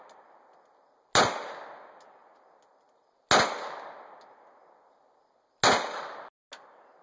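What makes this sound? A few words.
pistol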